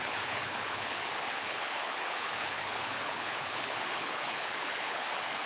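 Steady, even rush of flowing river water, fading out near the end.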